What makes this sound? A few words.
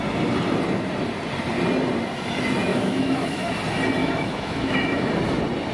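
freight train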